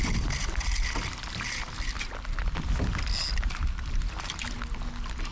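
Small waves lapping and splashing against a sit-on-top kayak's hull, with scattered short ticks and a steady low rumble of wind on the microphone.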